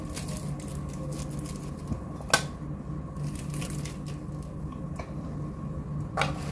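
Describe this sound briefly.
Thin plastic ice candy bags rustling and crinkling as they are pulled apart and opened by hand.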